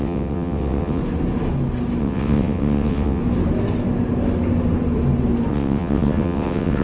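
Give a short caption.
Scania K230UB city bus's diesel engine and drivetrain running as the bus drives along, a steady drone heard from inside the passenger cabin.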